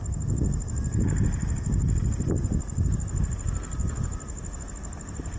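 Insects, crickets or cicadas, chirring in a steady high-pitched trill, over a low, uneven rumble.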